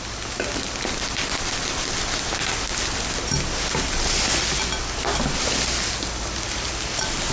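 Balloon whisk folding meringue into strawberry sponge batter in a glass bowl: soft wet squishing of the airy mixture, with scattered light clicks of the whisk against the glass.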